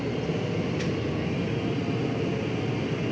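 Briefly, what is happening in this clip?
1992 Chevy S-10 pickup running on a chassis dyno at a steady speed: engine, drivetrain and rear tyres on the roller make a steady, even running noise with no rise in pitch.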